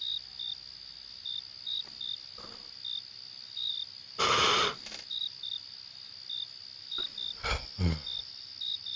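Crickets chirping in a faint night ambience: short high chirps about every half second over a steady high insect drone. A breathy sigh comes about four and a half seconds in, and a couple of brief soft sounds with a low thud come near the end.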